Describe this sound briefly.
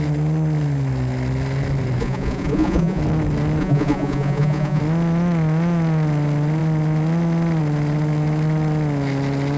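Quadcopter's four A2212 1000Kv brushless motors spinning 1045 propellers in flight, heard through a camera bolted directly to the frame: a loud, steady buzzing whine whose pitch wavers up and down with the throttle.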